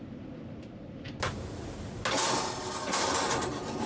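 A sharp click about one and a half seconds in, then two short scraping clatters: a metal baking tray being slid into a small caravan oven and the oven door handled.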